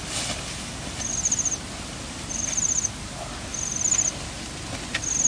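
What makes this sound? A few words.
animal call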